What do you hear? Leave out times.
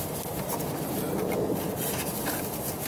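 Stretch-fabric telescope cloak rustling and rubbing as it is pulled down over the tube's knobs by hand, with a few light ticks.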